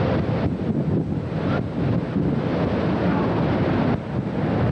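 Strong tornado inflow wind buffeting the camcorder microphone in a loud, steady rush that dips briefly a few times.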